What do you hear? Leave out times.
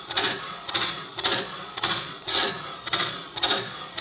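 Crankshaft-driven mechanical lubricator on a Stuart 5A model steam engine.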